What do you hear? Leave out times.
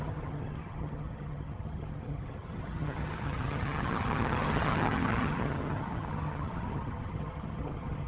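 Road traffic heard from a moving bicycle: a steady low rumble of wind and road noise.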